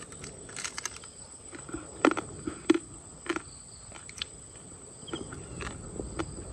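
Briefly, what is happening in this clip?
Cooked crab being eaten by hand: irregular crunches and clicks of shell being bitten and chewed, in short bouts. Under it runs a steady high-pitched insect drone.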